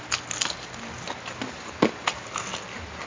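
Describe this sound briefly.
Crispy Jollibee Chickenjoy fried chicken being bitten and chewed close to the microphone: irregular crunches of the breading between chewing.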